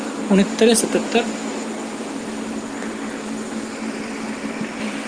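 A few brief murmured words about half a second in, then a steady background hum with a faint buzz running without change.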